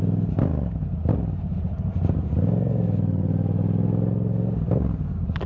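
Yamaha 689 cc parallel-twin motorcycle engine running while riding, its pitch shifting with the throttle, with a few short sharp clicks.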